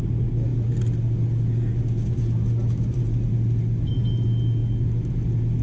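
Cabin sound of a Boeing 777-300ER taxiing, heard by the wing: its GE90 engines at taxi power and the rolling aircraft give a steady low rumble. A faint brief high tone sounds about three and a half seconds in.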